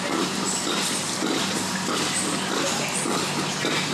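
Chocolate Labrador breathing hard through its nose while swimming with a tennis ball held in its mouth, short puffs of breath roughly every half second.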